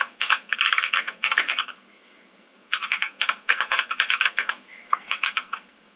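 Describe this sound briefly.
Typing on a computer keyboard: quick runs of keystrokes in bursts with short pauses between them.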